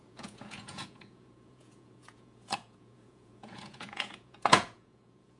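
Clicks and clacks of hands working the plastic parts of a Keurig B140 commercial coffee brewer, the loudest a sharp clack about four and a half seconds in, over a low steady hum.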